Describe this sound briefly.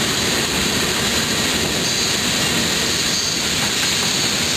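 Freight cars of a mixed freight train rolling past close by: a steady rumble and rattle of steel wheels on rail, with faint thin wheel squeal and a few sharper knocks.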